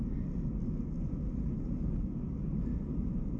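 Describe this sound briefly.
Steady rushing wind and road noise on the microphone of a camera riding on a moving road bike, with no change in level throughout.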